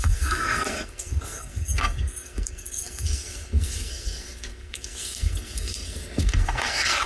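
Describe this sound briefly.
Handling noises of a tape-wrapped pistol mold: painter's tape being pressed and rubbed down and small pieces moved about.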